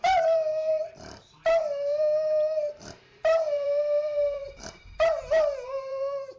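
A small white curly-coated dog howling: four drawn-out howls, each about a second long. Each one starts with a short higher yelp and then settles into a steady held note, with brief breaths in between.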